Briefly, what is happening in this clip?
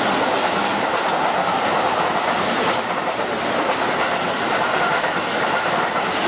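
Keihan 3000 series electric train approaching and running past along the platform.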